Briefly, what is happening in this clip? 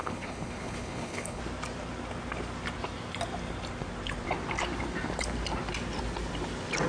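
Close-miked chewing and mouth sounds of a man eating meat, with scattered short clicks of chopsticks and tableware.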